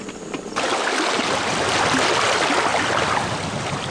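Water flowing and gurgling in a stream, starting abruptly about half a second in. Before it there is a faint steady chirp of crickets.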